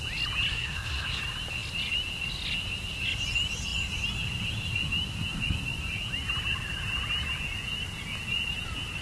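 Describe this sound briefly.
Night ambience of crickets trilling steadily in chorus.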